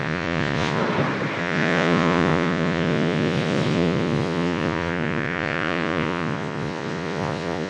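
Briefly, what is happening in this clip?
Wind rushing and buffeting over an action camera's microphone as a bicycle rides along, with frequent small knocks and rattles from the ride.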